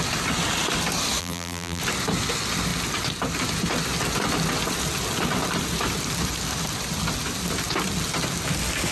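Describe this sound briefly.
Heavy, wind-driven rain and hail of a severe thunderstorm: a steady hiss of downpour on pavement, with many sharp clicks of hailstones striking.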